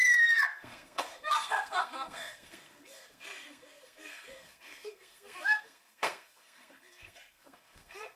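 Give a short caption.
Children wrestling: scattered slaps and thumps of hands and bodies, with voices and laughter.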